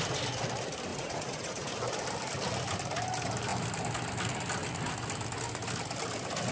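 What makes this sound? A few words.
roller coaster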